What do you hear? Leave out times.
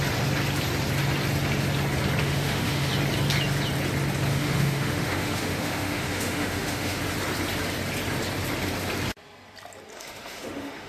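Steady rain falling, a dense even hiss.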